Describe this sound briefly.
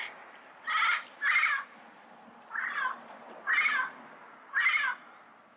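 Yellow-headed amazon parrot calling: two softer squawks.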